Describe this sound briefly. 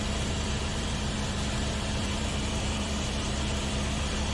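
Cabin sound of an Airbus AS350 helicopter in steady cruise flight: a loud, unchanging deep drone from the rotor and engine, with a steady hum above it.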